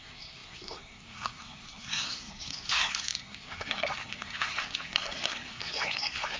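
Fish splashing at the surface of a pond, a few at first, then many small quick splashes close together from about two and a half seconds in.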